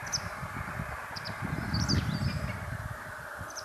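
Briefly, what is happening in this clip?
Small birds chirping outdoors.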